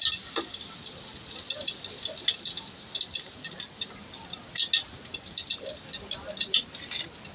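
Hot cooking oil crackling and popping irregularly in a wok as banana blossom fritters fry, with one sharper click just after the start.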